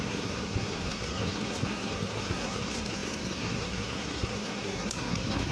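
Steady background machine hum with a constant low tone, with a few light knocks as rubber hoses and fittings are handled and pushed onto their pipes. The sound drops out abruptly near the end.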